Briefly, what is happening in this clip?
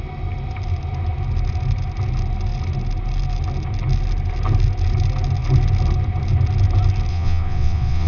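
Car driving slowly, heard as a heavy, steady low rumble of engine and road with a faint steady hum, picked up by a camera mounted on the outside of the car.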